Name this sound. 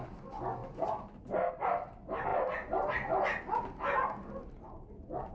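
dog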